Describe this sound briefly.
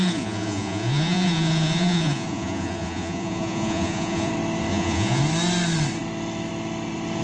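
Chainsaw cutting at the base of a tree trunk, its engine revving up and dropping back again and again, over the steady running of a heavy loader's engine close by.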